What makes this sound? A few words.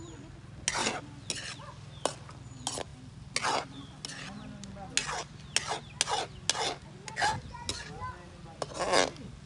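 stir-frying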